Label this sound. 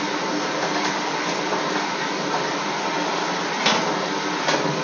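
machine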